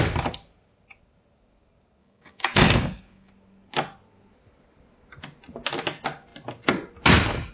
Open & Close Lock
close, Open, closing, opening, lock, door